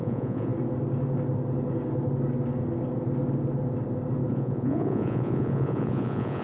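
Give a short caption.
Hobart HL662 60-quart planetary mixer running with an empty bowl, its motor and gear drive giving a steady hum with a mechanical rattle.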